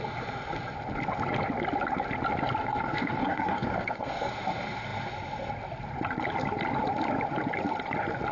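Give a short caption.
Muffled underwater sound through a GoPro's waterproof housing.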